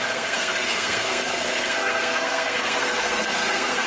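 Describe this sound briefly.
Eurocopter EC135 trauma helicopter lifting off and climbing away: steady turbine whine and rotor noise, the whine holding several high tones over a rushing noise.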